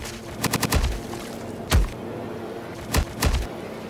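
Gunfire from a film soundtrack: a rapid burst at the start, another rapid burst just under a second in, then a single shot about two seconds in and two more shots a little after three seconds.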